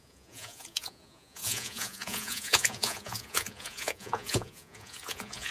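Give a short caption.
Hands squeezing and kneading slime: wet squelching with many small pops and crackles.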